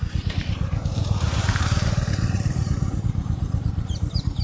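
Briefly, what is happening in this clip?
A motorcycle engine running at low speed with a steady, even low pulsing.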